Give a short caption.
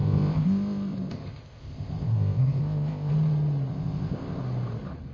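Engine of a lifted Jeep Wrangler rock crawling, revved in repeated bursts of throttle that rise and fall in pitch as it works up a steep rock ledge.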